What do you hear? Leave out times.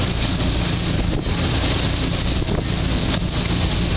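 Passenger ferry under way: its engine runs with a steady low hum beneath wind on the microphone and the rush of water from the wake.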